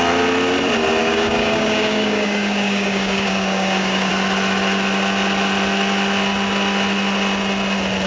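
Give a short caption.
Sport motorcycle engine at track speed, heard from on board through wind rush.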